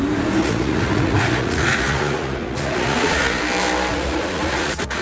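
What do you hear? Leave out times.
Monster truck's supercharged V8 revving hard, its pitch rising and falling as the truck spins on the dirt.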